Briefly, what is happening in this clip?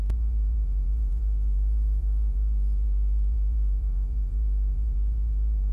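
Loud, steady electrical mains hum with a stack of overtones, picked up by the recording chain.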